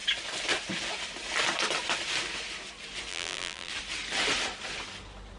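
Plastic bubble wrap crinkling and rustling as a boxed figure is pulled out of it, with a cluster of sharp crackles about two seconds in.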